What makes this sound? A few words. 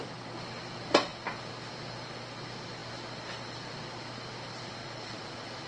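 hand tools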